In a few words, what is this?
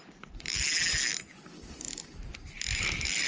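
fishing reel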